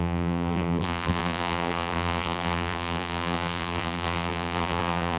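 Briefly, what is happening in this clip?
Wood campfire crackling with a few sharp pops.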